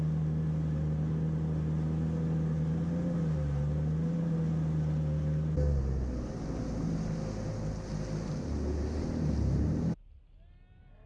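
Jet ski engine running steadily at low speed, its pitch dipping briefly and shifting about two-thirds of the way through. Near the end it cuts abruptly to a much quieter stretch with faint, wavering, falling pitched sounds.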